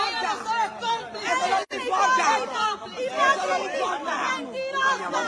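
Several people talking at once, their voices overlapping. The sound drops out for an instant about one and a half seconds in.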